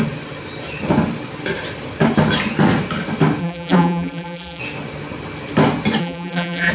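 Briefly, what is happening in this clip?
Metal slotted spoon knocking and scraping irregularly against an aluminium kadai while turning wheat-flour and jaggery balls, over a faint sizzle of the balls deep-frying in hot oil.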